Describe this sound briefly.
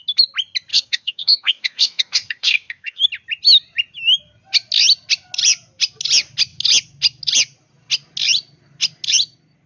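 Long-tailed shrike (cendet) singing without a break: a rapid run of short, high chirps and chattering notes.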